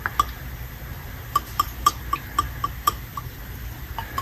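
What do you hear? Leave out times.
Marvel Mystery Oil glugging from its bottle as it is poured into the open cylinders of a seized engine.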